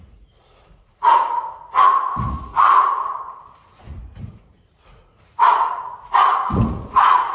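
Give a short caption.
A man working through kettlebell swing-into-Cossack-squat reps: short, sharp breaths come in clusters of three, each cluster with a low thud.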